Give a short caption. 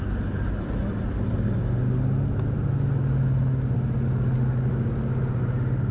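Bass boat's outboard motor running under way.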